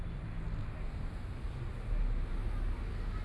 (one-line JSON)
{"title": "Zhongshan N. Rd., Shilin Dist. - on the Road", "date": "2014-01-20 16:59:00", "description": "At the intersection, Traffic Sound, Ambulance sound, Binaural recordings, Zoom H4n+ Soundman OKM II", "latitude": "25.06", "longitude": "121.52", "timezone": "Asia/Taipei"}